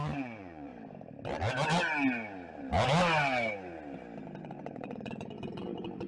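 Two-stroke chainsaw idling, with the throttle blipped three times: the pitch climbs quickly and falls back each time, the third rev loudest, then it settles back to a rattly idle.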